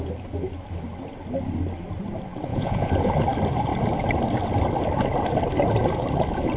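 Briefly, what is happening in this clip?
Scuba diver breathing through a regulator underwater.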